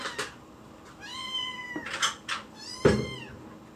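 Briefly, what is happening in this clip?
A young kitten meowing over and over in short, high, rising-and-falling cries, begging for food.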